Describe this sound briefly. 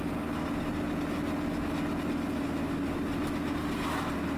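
Steady engine drone and tyre and road noise heard from inside a car's cabin while cruising, with a few faint swishes of oncoming vehicles going by.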